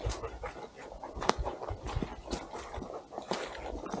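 Footsteps of a hiker on a mossy forest trail, irregular steps and knocks with one sharper knock about a second in, over wind rumbling on an uncovered microphone.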